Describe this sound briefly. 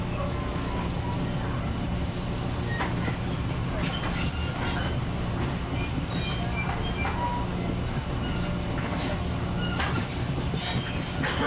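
Taiwan Railway EMU500 electric multiple unit running at speed, heard from inside the passenger car: a steady low rumble of wheels on track and running gear, with occasional brief high-pitched squeaks and ticks on top.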